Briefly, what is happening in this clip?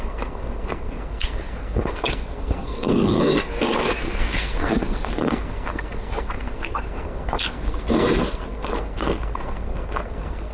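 Close-miked eating sounds: a person biting and chewing spicy noodles and fried dumpling pieces.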